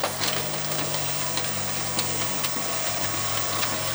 Sound effects > Objects / House appliances
Macro This is a recording of an door shutter closing completely. The sound captures the entire event from start to finish. Meso The event is broken down into distinct actions: the slow descent of the shutter, the final closing motion, and the closing of the horizontal slats. The sound is a combination of the continuous sound of the shutter lowering, followed by the percussive 'clack' of the slats closing together. Micro The recording has a distinct two-part sonic envelope. The initial sound is a continuous, mechanical rumble or whirring noise with a low frequency, indicating the downward movement of the shutter. This is followed by a series of distinct, sharp clicks and clacking sounds as the slats interlock and move upward to close the gaps, creating a staccato effect. Technical Recorded with a Rode Wireless GO II RX, using two TX and an Android phone.
everyday, house